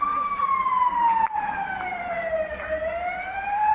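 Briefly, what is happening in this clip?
An emergency vehicle's siren wailing.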